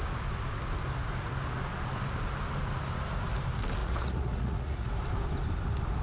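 Steady wind rushing over the microphone with tyre rumble from a road bike rolling along a paved bike path. A brief sharp click sounds about halfway through.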